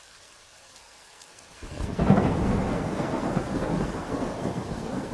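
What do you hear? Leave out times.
Rain and thunder: steady rain hiss fades in.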